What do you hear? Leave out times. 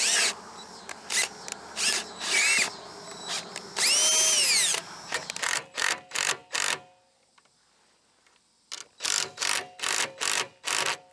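Power drill boring a hole through PVC pipe, run in many short trigger bursts with brief pauses between, the motor whining up and back down in places.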